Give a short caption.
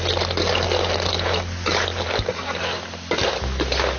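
Blood cockles, chillies and greens sizzling as they are stir-fried in a metal wok, with many clicks and scrapes of a metal spatula against the pan and the cockle shells.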